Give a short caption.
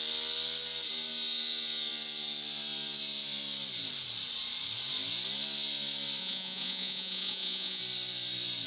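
Ducati Monster 821's L-twin engine running through a Mivv Suono exhaust silencer. After a short settled stretch it is revved hard again and again.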